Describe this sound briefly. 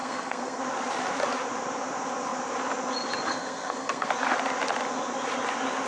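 Steady buzzing of insects in a summer forest, with occasional short knocks and clicks of wooden poles and rungs being handled as a ladder is put together.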